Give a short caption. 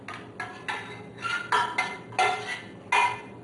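A metal spoon scraping and clinking against a small stainless-steel saucepan as melted butter is scraped out into the mixing bowl.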